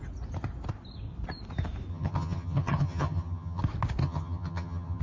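Hoofbeats of a Poney Français de Selle stallion cantering, a run of irregular strikes that grow loudest about two to four seconds in.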